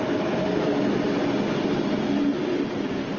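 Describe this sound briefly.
NSW 36 class steam locomotive 3642 and its 1930s heritage carriages running past close by: a dense rumble and clatter of wheels on the rails.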